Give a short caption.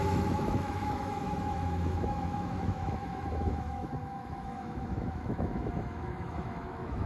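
Fire engine sirens.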